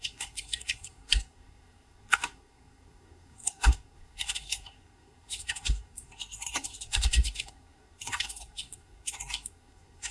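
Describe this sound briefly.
Typing on a computer keyboard.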